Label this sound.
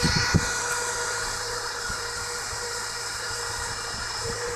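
electric fan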